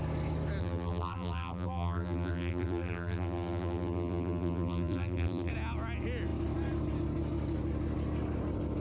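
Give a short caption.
An engine running steadily at idle nearby.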